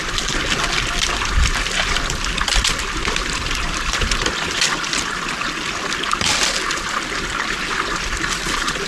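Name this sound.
tree branch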